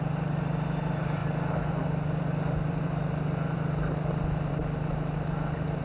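A steady low hum over faint hiss, holding at one level throughout.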